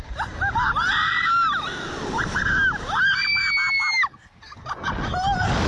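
Riders screaming as a slingshot ride launches: a run of short, high shrieks, then one long high scream that breaks off a little past four seconds, followed by more shrieks, over the rumble of wind rushing past the microphone.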